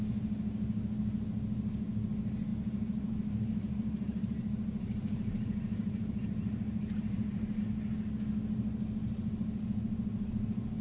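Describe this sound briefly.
A vehicle's engine and drivetrain running at a steady drone, heard inside the cabin while driving over beach sand, with a strong constant low hum.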